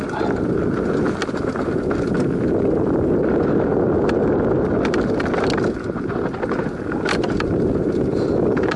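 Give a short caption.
Mountain bike descending a rough dirt singletrack at race pace: a steady rolling rumble of tyres on dirt and stones, with frequent sharp clicks and knocks as the bike rattles over the bumps.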